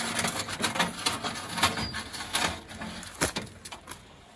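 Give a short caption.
Hand-cranked trailer winch being wound in under load.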